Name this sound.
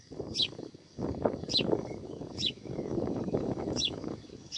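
bird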